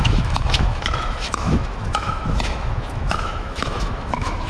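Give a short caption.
Pickleball rally.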